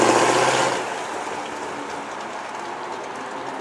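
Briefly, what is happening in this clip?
A C6 Corvette's V8 revving hard as the car accelerates away, pitch climbing in loud sweeps.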